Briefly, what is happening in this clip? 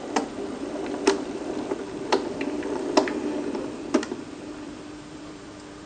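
Halling motor bogie of an H0m model locomotive humming steadily as it hauls a short train of white metal coaches.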